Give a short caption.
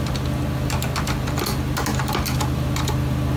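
Keys of the Macintosh IIcx's keyboard being typed at a Unix shell prompt, in several short runs of keystrokes with pauses between them. A steady low hum runs underneath.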